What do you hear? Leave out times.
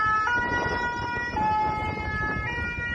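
Two-tone sirens of French fire engines sounding their alternating high-low note as the trucks drive slowly past, with the trucks' diesel engines running underneath.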